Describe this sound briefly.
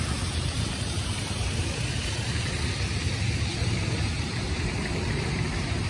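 Steady rain falling on wet ground and water, an even hiss over a low rumble.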